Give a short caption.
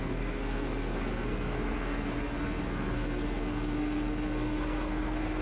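LG DirectDrive washer-dryer running its direct-drive motor to turn the drum, a steady mechanical hum with a faint motor whine that creeps up in pitch as the motor speed rises.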